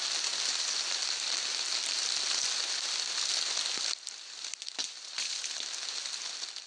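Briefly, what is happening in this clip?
Steady light rain falling around a campsite, a continuous hiss of drops with a few sharp pops.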